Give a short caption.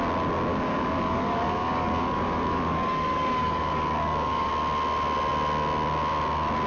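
Model airplane's motor and propeller running steadily, heard loud and close from a microphone on the airframe, with rushing air noise.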